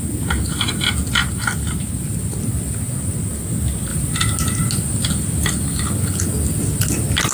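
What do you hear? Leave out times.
Kitten chewing and crunching fish bones, faint.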